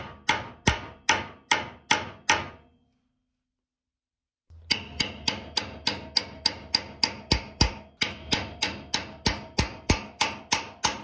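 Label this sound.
hammer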